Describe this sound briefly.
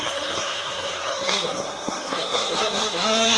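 The small two-stroke nitro engine of a Sportwerks Chaos 1/16 buggy, revving up and down over and over as it is driven round the track.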